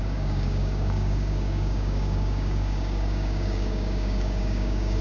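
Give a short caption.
Caterpillar M313D wheeled excavator's diesel engine running steadily.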